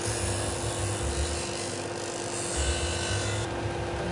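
Ryobi 370 W belt and disc sander running with a steady hum while a small wooden hinge strip is pressed against its spinning sanding disc to round the corners: a rasping hiss for about three and a half seconds that stops near the end as the piece is lifted off.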